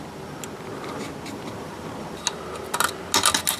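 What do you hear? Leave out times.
Small clicks, taps and clattering from handling an instrument cluster circuit board and its small plastic gauge stepper motors.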